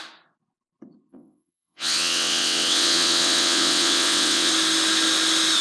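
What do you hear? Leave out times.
DeWalt 18V cordless drill boring holes into a solid oak block, in four long runs with short pauses between them.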